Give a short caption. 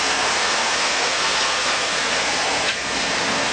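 Seaplane's engines running steadily, heard inside the cabin while the plane taxis on the water before takeoff, with a high whine that slowly wavers in pitch.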